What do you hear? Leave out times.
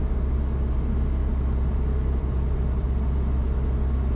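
1987 Toyota Land Cruiser BJ73's turbocharged 13B-T four-cylinder diesel engine running steadily on the move, with road noise.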